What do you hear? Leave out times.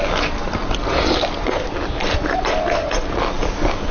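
Close-miked eating sounds of a person chewing a charred whole green chili pepper and rice noodles: wet bites and many sharp mouth clicks.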